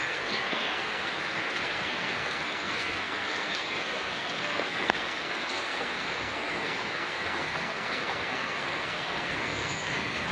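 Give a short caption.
Steady rain falling on leafy trees and garden plants, an even wash of noise that does not let up.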